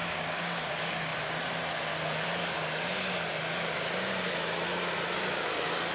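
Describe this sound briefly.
Diesel engine of a modified pulling tractor running flat out under heavy load as it drags a weight sled down the pulling track.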